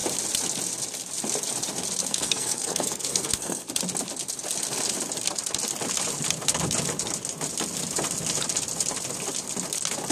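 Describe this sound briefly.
Heavy rain pouring down onto a street and pavement, a dense steady hiss with scattered spattering drops.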